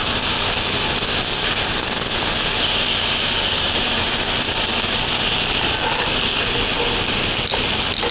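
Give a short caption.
Tofu cubes sizzling as they pan-fry in a caramelized sauce, a steady hiss that swells now and then, with a few light clicks.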